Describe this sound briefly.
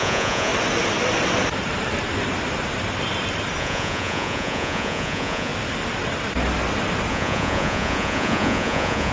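Pressurised water jetting and spraying from a burst water main.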